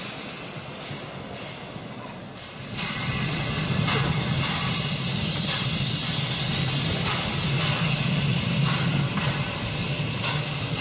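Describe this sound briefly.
Saxon narrow-gauge steam train moving off.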